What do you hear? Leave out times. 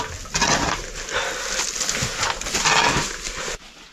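A few sharp knocks and clatter at irregular moments, over an uneven background of movement noise.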